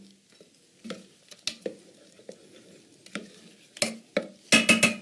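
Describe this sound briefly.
A spoon stirring thick oatmeal in a stainless steel pot, with soft scraping and scattered clinks against the pot.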